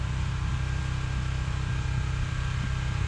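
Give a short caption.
Small gasoline engine of a towable backhoe trencher running at a steady speed.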